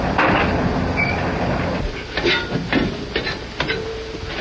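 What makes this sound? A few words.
knocks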